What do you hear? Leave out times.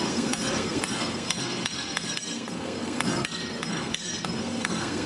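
Hammer blows on a red-hot steel rod on an anvil, struck over and over in quick succession, with a ringing metallic tone between the strikes.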